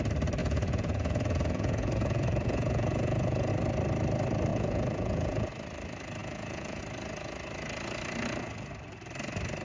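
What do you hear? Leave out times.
ATV (quad bike) engine running under way, steady and loud.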